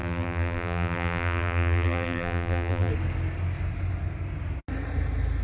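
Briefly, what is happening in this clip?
A motor vehicle engine running steadily with a low hum, under a crowd's overlapping voices. The sound drops out abruptly for a moment a few times.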